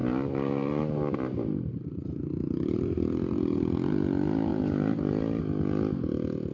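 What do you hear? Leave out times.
Dirt bike engines revving up and down again and again as the bikes work up a muddy trail.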